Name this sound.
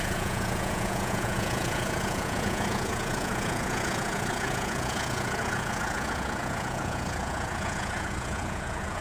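passenger train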